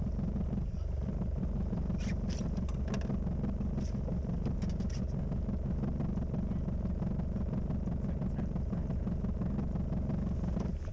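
Outboard motor running steadily, a loud, even low drone, with a few light clicks and rattles over it a couple of seconds in.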